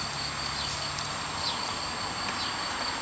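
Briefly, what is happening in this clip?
Outdoor yard ambience: a steady high-pitched pulsing chirr, like insects, runs throughout over a faint background hum, with a few scattered faint ticks and rustles.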